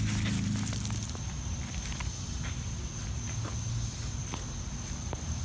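Footsteps of a person walking over grass and wood-chip mulch, with a few faint snaps of twigs. A thin, steady high insect drone comes in about a second in.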